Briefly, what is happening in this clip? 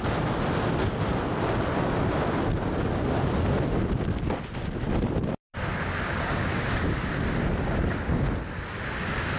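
Strong wind buffeting the microphone over rough sea.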